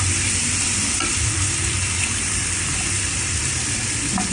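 Sliced white onion rings sizzling in a frying pan as a metal spatula stirs and turns them, a steady hiss with one sharp click about a second in.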